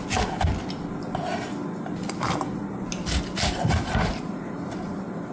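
Chef's knife cutting through blanched sweet potato stems on a wooden cutting board, each stroke a short knock of the blade on the board. About three cuts come in the first second, one near the middle, and a quicker run of four around four seconds in.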